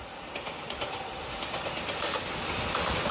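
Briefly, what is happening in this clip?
Anpanman-painted express train passing close by at speed.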